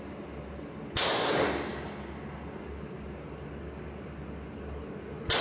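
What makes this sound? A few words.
pistol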